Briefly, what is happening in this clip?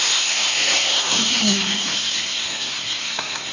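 Angle grinder grinding the steel comb blade of a vintage animal hair clipper, a steady hissing grind.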